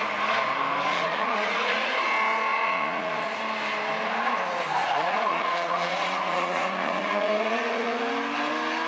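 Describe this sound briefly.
Two drift cars sliding through the corners in tandem, their engines revving up and down hard.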